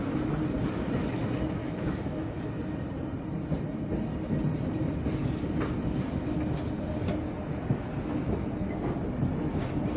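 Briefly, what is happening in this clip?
Heritage passenger carriages of the 3801 steam excursion train rolling past at close range. The wheels keep up a steady rumble on the rails, with scattered clicks as they pass over the track.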